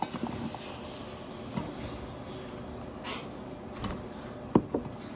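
Scattered light taps and clicks over a steady low hiss of room noise, with one sharper knock about four and a half seconds in.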